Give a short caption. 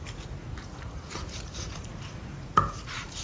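Kitchen knife cutting through a raw chicken on a wooden board: crunches and snaps as the blade goes through bone and cartilage.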